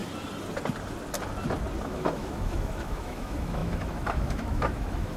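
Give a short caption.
Miniature railway train running along its track, heard from an open carriage: a steady low rumble with irregular clicks and knocks from the wheels and carriages.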